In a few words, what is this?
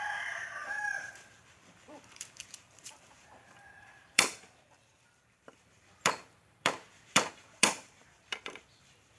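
cleaver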